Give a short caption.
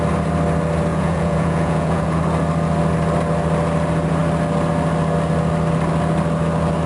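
A boat's engine running steadily, a low hum made of several steady tones over a wash of noise.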